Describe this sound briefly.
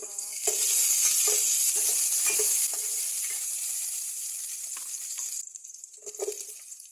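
Garlic and ginger sautéing in hot oil in a stainless steel pot: loud sizzling that comes in three spells and dies down between them. A few knocks of a spoon stirring against the pot.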